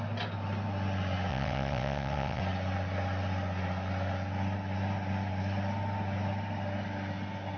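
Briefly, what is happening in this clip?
Caterpillar excavator's diesel engine running steadily under load, with a hydraulic whine that shifts in pitch as the boom and bucket work.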